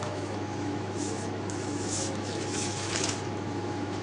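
Soft rustling and swishing of a sheet of puff pastry being lifted and stretched off baking paper, a few brief swishes in the middle, over a low steady hum.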